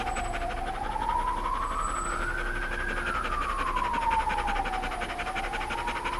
Dikkaldırım Mahallesi, Büklüm Cd., Osmangazi/Bursa, Turkey - Garden
sounds from the garden and street around all mixed up: dog drinking water, recycle truck press sound, ambulance sirens and sounds from kitchen